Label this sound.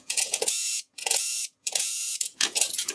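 cordless drill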